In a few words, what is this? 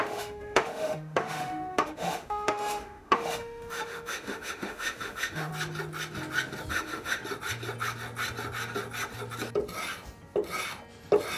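hand plane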